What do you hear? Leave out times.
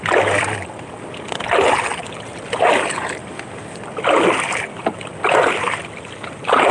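Paddling a small outrigger canoe.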